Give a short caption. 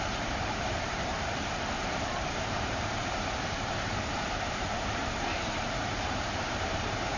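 Fountain jets spraying and splashing into the basin, a steady rush of falling water.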